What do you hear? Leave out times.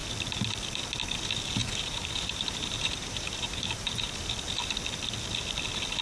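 A squirrel foraging for sunflower seeds on the snow right beside the camera: faint, irregular small clicks, taps and scratches.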